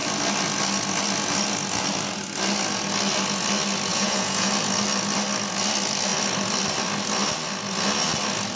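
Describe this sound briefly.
Corded electric power tool cutting a channel into a masonry wall for concealed electrical conduit, running continuously with a grinding, hammering noise.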